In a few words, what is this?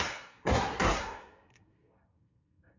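revolver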